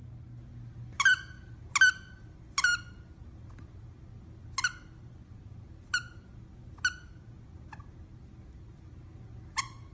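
Squeaker inside a plush dog toy, squeezed about ten times as a small dog chews it: short, high squeaks at uneven intervals, three in quick succession early on and three more near the end.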